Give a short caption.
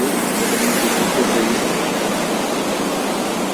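Steady rushing hiss of water, with no breaks.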